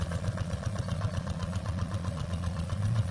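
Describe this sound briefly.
Two-wheel hand tractor's engine running steadily as it pulls a plow through wet rice-paddy mud.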